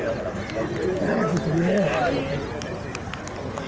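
Men's voices talking and calling across the field, loudest in the first half, fading to a low murmur of background chatter.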